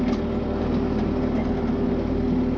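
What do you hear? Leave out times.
Kubota M6060 farm tractor's diesel engine running steadily.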